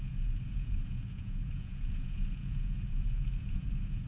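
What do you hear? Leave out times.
Wind rushing and buffeting over a camera mounted on the outside of a moving Peugeot 106, with the car's engine and tyre noise under it. A loud, steady low rumble with no gear changes or sudden events standing out.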